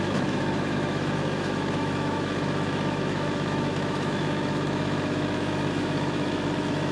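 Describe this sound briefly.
An engine running steadily at an even speed, with no change in pitch or load.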